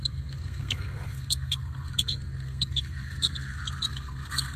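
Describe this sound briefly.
Spinning reel being cranked on a lure retrieve: a steady whir from the turning reel, with many light, irregular clicks and squeaks.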